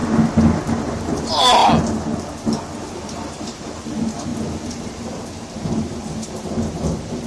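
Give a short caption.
Thunder from close lightning over steady heavy rain.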